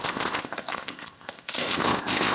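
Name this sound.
plastic bag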